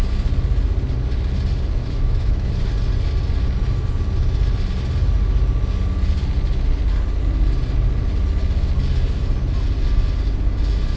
stromboli, aliscafo to salina - engine vibrations
the aliscafos are very fast, but they sound as if they would crash within the next minute